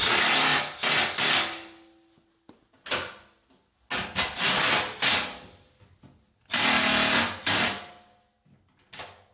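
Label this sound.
socket wrench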